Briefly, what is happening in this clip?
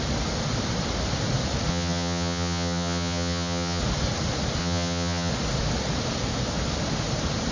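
A shallow stream rushing and splashing over small rock cascades.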